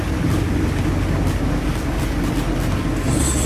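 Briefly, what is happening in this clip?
Steady low rumble of outdoor background noise, with two brief rising voice-like cries.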